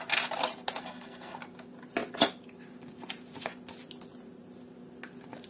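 Cardboard packaging and a paper leaflet being handled: scattered light rustles and taps, the loudest about two seconds in, over a faint steady hum.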